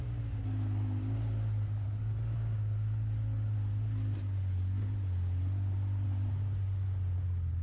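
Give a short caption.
ATV engine running steadily under way, its note rising and falling a little with the throttle.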